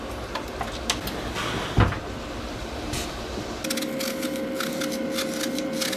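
A pan slid onto the rack of a propane oven, with light metal clicks and one dull knock about one and a half seconds in. Then a knife peeling an apple: a quick run of small crisp cuts and scrapes over a steady faint hum.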